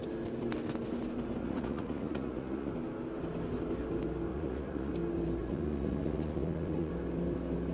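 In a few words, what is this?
car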